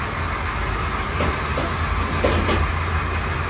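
Model train running along layout track: a steady low rumble of wheels and motor, with a few faint clicks in the middle.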